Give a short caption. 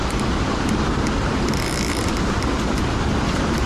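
Steady low outdoor rumble.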